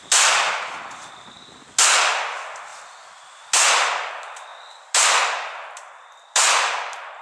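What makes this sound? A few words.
pistol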